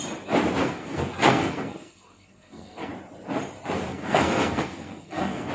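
A large white bed sheet being flapped, shaken out and swept over a mattress: several swishing, rustling bursts of fabric, with a short lull in the middle.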